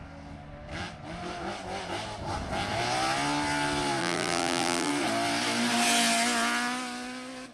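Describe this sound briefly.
Rally car engines revving hard, the pitch climbing and dropping through gear changes as cars pass at speed on a stage.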